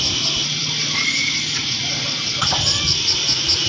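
Insects chirping outdoors in a steady, rapidly pulsing chorus, with a faint low hum underneath.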